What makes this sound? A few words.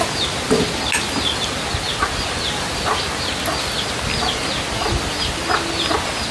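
chicken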